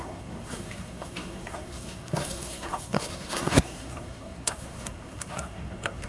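Screwdriver and wire ends clicking and tapping against the terminals and plastic housing of a motor starter as it is wired: a few scattered sharp clicks, the loudest about three and a half seconds in.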